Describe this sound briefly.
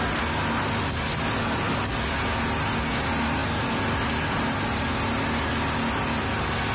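Speedboat running at steady high speed, heard from on board: a constant engine drone under a loud rush of wind and water spray.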